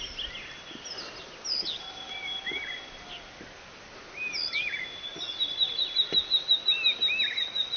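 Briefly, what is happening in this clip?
Jungle ambience.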